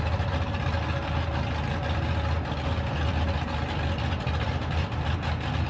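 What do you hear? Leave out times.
Drag-racing cars' engines.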